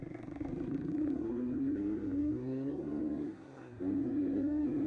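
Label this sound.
motorcycle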